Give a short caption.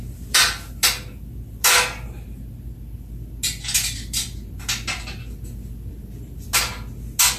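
Flat-pack furniture parts being handled and fitted together: scattered sharp knocks and clicks, a few of them louder.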